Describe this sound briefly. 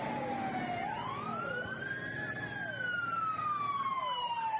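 Fire engine sirens on an emergency run, several of them overlapping.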